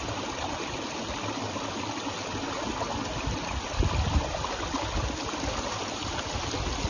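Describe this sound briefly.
Small moorland stream pouring over a rock lip into a pool, steady splashing and trickling while a soft water pouch is held in the flow to fill, with a couple of dull bumps.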